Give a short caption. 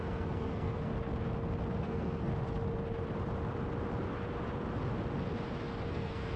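2008 Yamaha R6 inline-four with an Akrapovic exhaust cruising at a steady, nearly constant engine speed, under heavy wind rush on the helmet microphone.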